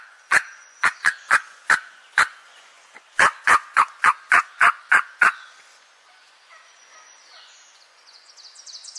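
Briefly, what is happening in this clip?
Loud turkey yelps and cutting.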